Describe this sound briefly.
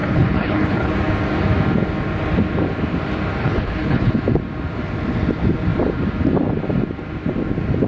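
Wind buffeting the microphone in uneven gusts, over a steady mechanical hum made of several held tones.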